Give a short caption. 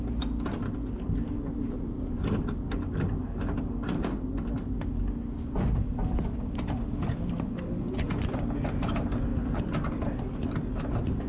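Clicks and rattles from hands working inside an open snack vending machine.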